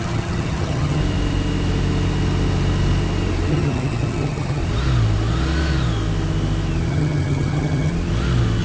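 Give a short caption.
Touring motorcycle's engine running at road speed with wind rush, heard from a camera on the bike.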